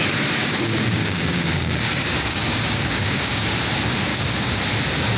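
Blue Origin New Shepard booster's BE-3 rocket engine firing at ignition and liftoff: a loud, steady rushing noise that comes on just before the start and holds without a break.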